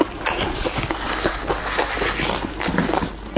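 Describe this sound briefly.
Close-miked chewing and crunching of crisp fried food soaked in soup, with wet mouth sounds and many small crackles.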